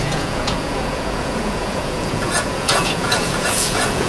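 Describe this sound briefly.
A steel spatula clanking and scraping against a wok as morning glory sizzles in a stir-fry.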